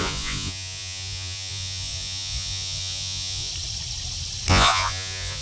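Water dripping and sloshing around a hand-held sunfish at the river's surface, over the steady faint rush of the current. About four and a half seconds in, a single loud splash as the fish kicks into the water, throwing spray over the angler.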